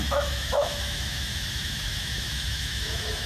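A dog giving two short, high yelps about half a second in, over steady outdoor background noise.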